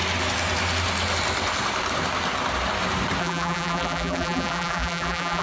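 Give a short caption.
Model railway train rolling past on the track.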